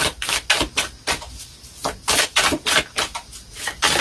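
A deck of oracle cards being hand-shuffled: quick, irregular papery clicks and slaps as the cards strike one another, about four or five a second.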